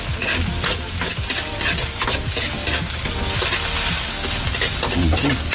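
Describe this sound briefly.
Chopped onion and garlic sizzling in hot oil in a wok while a metal spoon stirs them, with frequent short clicks and scrapes of the spoon against the pan.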